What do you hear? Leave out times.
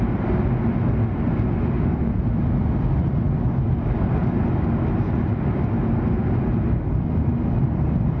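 Steady running noise of an E7 series Shinkansen at speed, heard inside the passenger cabin: a continuous low rumble of wheels, rails and air.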